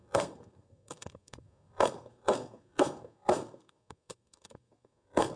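Compensated Open-division competition pistol firing rapid shots: two near the start, four evenly spaced about half a second apart, and one more near the end, each shot sharp with a short ringing tail.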